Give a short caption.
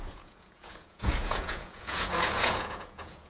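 Cardboard trading-card hobby box being torn open by hand: quiet tearing and crinkling of the packaging in three short spells.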